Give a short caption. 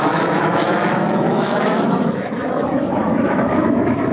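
Fighter jet's engine noise during a low display pass, a loud steady rush.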